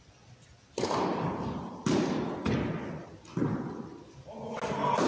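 Tennis rally on an indoor carpet court: about six sharp knocks of racket strikes and ball bounces, starting about a second in, each ringing out in the echo of a large hall, the loudest near the end.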